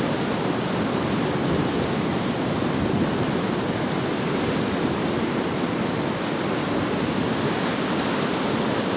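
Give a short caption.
Steady rush of breaking waves and wind over rough, choppy sea.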